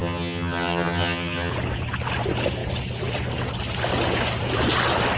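Legs wading through shallow floodwater, a steady sloshing and splashing with each stride.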